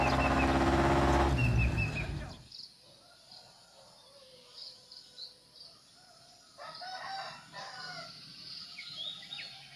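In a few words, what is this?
rooster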